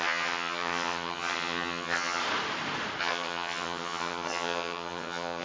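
Ice hockey practice sounds: sharp knocks of sticks on pucks and pucks striking pads, boards or glass, about one a second and loudest about two seconds in, over the steady scrape of skates on the ice.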